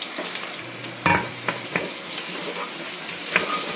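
Chopped garlic sizzling in hot cooking oil in a pot, starting as it is tipped in, then stirred with a wooden spatula that knocks against the pot a few times.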